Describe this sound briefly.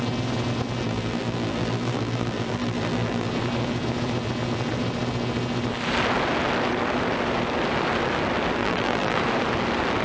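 DJI Phantom 2 quadcopter's electric motors and propellers, heard close from the camera it carries.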